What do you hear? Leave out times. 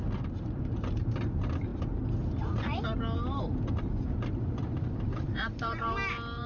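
Steady low road and engine rumble inside a moving car's cabin.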